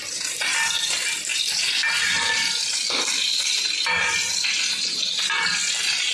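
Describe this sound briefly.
Basmati rice simmering in water in a cast-iron pan, a steady bubbling hiss, while a metal slotted spatula gently stirs it, making intermittent scraping and stirring sounds.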